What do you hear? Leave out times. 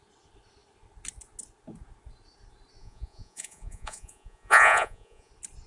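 Eurasian jay pecking and rummaging in a tray of sunflower seeds on a wooden feeder: scattered clicks and taps of beak on seed and wood, with soft knocks.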